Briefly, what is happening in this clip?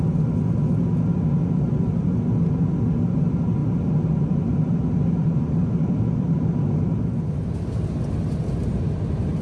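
Steady cabin rumble of a Boeing 777-300ER at cruise: the low roar of its GE90 engines and airflow past the fuselage, with a faint steady hum.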